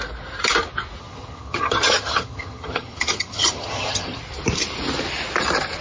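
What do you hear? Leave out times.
Light clicks and plastic crinkling as food packaging and utensils are handled by hand.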